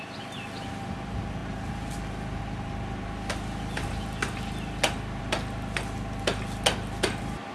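About ten sharp, irregular knocks and clicks in the second half, from rope, pulley and canopy-frame work, over a steady low hum.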